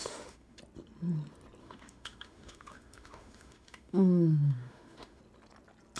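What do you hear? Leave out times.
Close-miked eating of sauce-covered rotisserie chicken.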